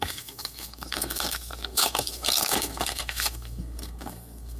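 Foil booster-pack wrapper crinkling and being torn open: a run of crackly rustles, loudest about two seconds in, dying away after about three and a half seconds.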